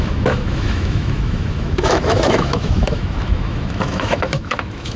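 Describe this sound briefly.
Hands and sleeves scraping and knocking against dry, weathered driftwood logs while reaching down into a log jam.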